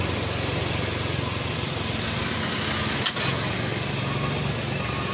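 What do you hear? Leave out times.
Steady low rumble of motor vehicle engines.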